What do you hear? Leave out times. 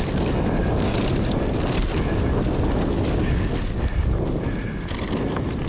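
Wind buffeting the action camera's microphone, mixed with mountain-bike tyres rumbling over the dirt trail while riding.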